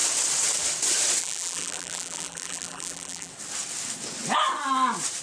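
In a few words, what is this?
puppy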